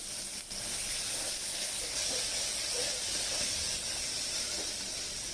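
Sliced onions, green chillies and curry leaves frying in hot oil in an aluminium pressure cooker, a steady sizzling hiss as they are stirred with a wooden spatula. The onions have fried to golden brown.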